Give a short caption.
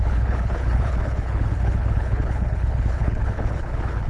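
Harley-Davidson V-twin engine idling in neutral as the motorcycle coasts downhill on a gravel road, under steady wind rumble on a helmet-mounted microphone, along with tyre noise.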